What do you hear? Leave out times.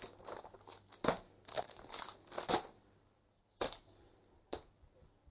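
Plastic sleeve and paper crinkling and rustling as sewing supplies are handled and laid out on a table, with sharp knocks as objects are set down.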